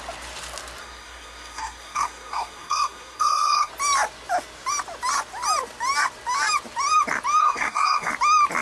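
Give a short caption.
A young puppy whimpering.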